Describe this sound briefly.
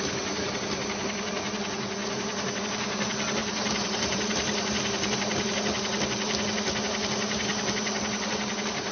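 Small film slitting machine running steadily while it slits and rewinds film: a constant hum with a hiss over it.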